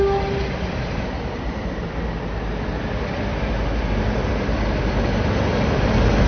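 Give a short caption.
British Rail Class 47 diesel locomotive 47802 hauling a train of coaches through a station.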